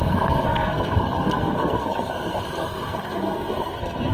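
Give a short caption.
Scuba regulator exhaust bubbles heard underwater through the camera housing.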